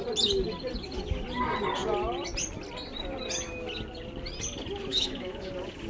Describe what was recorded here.
Recording made at the weekly Sunday bird market which has been happening at this location since 1808. At the time of recording it was still known as 'Le Marché aux fleurs et aux oiseaux' until it was changed on the 7th June 2014 to 'Le Marché aux fleurs Reine Elizabeth II' after Queen Elizabeth's state visit.